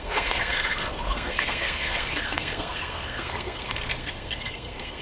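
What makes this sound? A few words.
fishing reel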